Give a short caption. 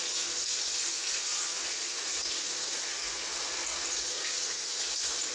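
Kitchen tap running into a stainless steel sink while food is rinsed by hand in a plastic colander.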